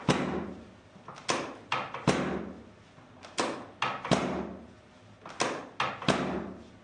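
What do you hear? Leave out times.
Chiropractic drop table's pelvic section dropping under repeated hand thrusts.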